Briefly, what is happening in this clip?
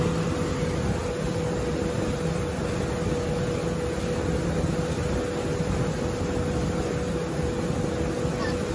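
A wake-surf boat's inboard engine running steadily under way, holding an even hum, over the constant rush of the churning wake behind the boat.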